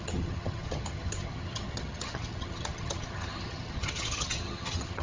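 Irregular sharp clicks of key-fob remote control buttons being pressed, with a denser flurry of clicking and rustling about three and a half seconds in.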